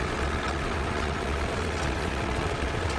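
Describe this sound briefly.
Tractor engines running steadily under load as they pull a potato harvester slowly along the rows.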